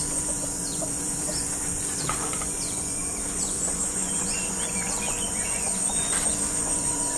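Steady high-pitched insect chorus, with a few faint short chirping calls near the middle.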